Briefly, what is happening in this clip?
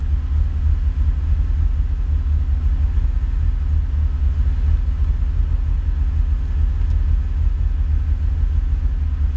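Nissan Pulsar N12 turbo's E15ET turbocharged four-cylinder idling steadily at about 1300 rpm, heard from inside the car, running on a roughly 50/50 blend of E85 and 98 pump fuel while its injector trims are being tuned.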